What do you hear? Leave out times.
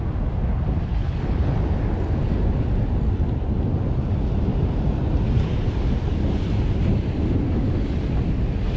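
Rough sea surf washing and breaking on a rocky lava shore, with wind buffeting the microphone.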